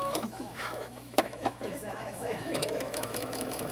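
Baby Lock sewing machine stitching through a quilt block, starting up a little over halfway in and then running steadily at low volume. Two light clicks come before it starts.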